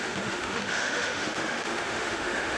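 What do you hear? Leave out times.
OO gauge model trains running on the layout track: a steady rattle of wheels clicking over the rail joints, with a faint hum from the locomotive motors.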